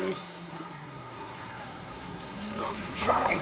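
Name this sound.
car engine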